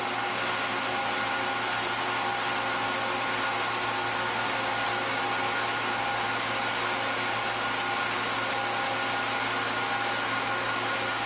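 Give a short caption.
Steady hum with a constant whine from a running Niigata HN100B horizontal machining center as a pallet slowly turns on its load station.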